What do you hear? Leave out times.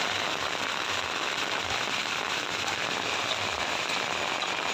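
Steady rain falling on the ground and vegetation: an even hiss with scattered small drop taps.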